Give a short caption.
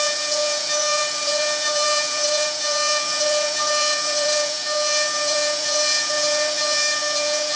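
CNC router spindle whining at one steady high pitch as its bit carves relief into a wooden board, over the hiss of the cut. The loudness wavers slightly as the bit moves through the wood.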